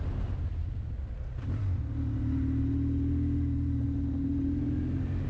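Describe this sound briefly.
Wind rushing over a helmet-mounted action camera at riding speed, with a BMW R1150R's boxer twin engine running steadily underneath.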